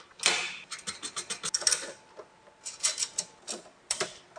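Steel stand braces and hardware being handled: bursts of small metallic clicks and rattles as a nut is threaded onto a bolt by hand.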